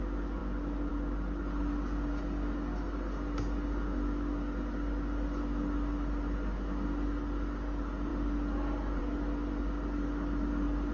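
Steady mechanical hum with a constant tone, with a few light clicks near the end.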